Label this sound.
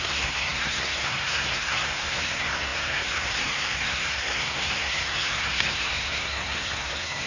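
waterfall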